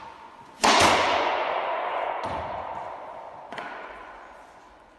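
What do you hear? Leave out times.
Racquetball drill: a small knock as the ball bounces on the hardwood floor.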